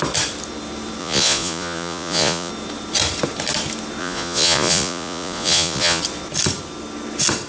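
Heavy Japanese kitchen knife tapping a wooden cutting board with each bone-cutting stroke through a pike conger fillet: a dozen or so sharp, irregular knocks, about one to two a second.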